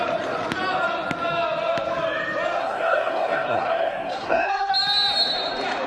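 Voices in a gymnasium calling and cheering over a service ace, with a few sharp thuds of a volleyball bouncing on the court floor.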